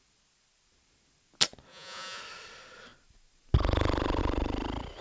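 A person's voice making non-word sounds: a faint breathy exhale, then a long, low, creaky groan while puzzling over a guessing-game clue. A single sharp click comes before them, a little under one and a half seconds in.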